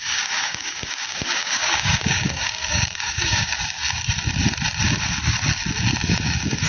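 Stick-welding arc from an E6013 electrode burning on a carbon-steel pipe-to-flange joint: a steady crackling sizzle. An irregular deeper rumble joins it from about one and a half seconds in.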